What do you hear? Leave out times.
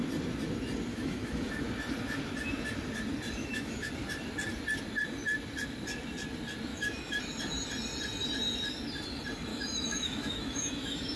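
Canadian Pacific passenger cars rolling past with a steady rumble from the wheels and high-pitched wheel squeals.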